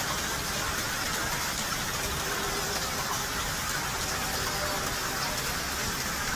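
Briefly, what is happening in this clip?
Heavy rain falling steadily, a constant hiss of water splashing on roofs, satellite dishes and the ground.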